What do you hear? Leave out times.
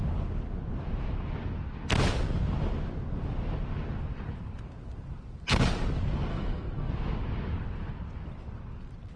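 Explosive demolition charges detonating.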